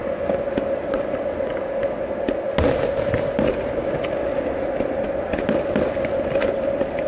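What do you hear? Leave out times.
Fireworks display.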